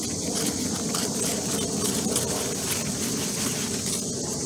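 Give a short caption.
Rustling of squash vines and leaves as a knife works at a thick cushaw squash stem, over a steady high chirring of insects.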